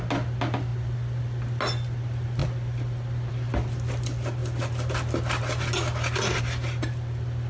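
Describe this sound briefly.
Scattered knocks, clicks and rubbing of raw pork slices being handled on a plastic cutting board, with small utensil and pan clatter.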